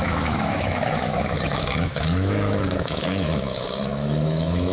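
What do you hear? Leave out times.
Mitsubishi Lancer Evolution rally car's turbocharged four-cylinder engine revving hard as it drives past.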